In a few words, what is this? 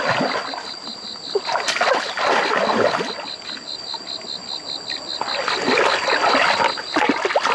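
water splashing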